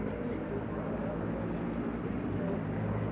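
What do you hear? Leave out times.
Busy city street ambience: cars and taxis driving past with the steady chatter of many people on foot.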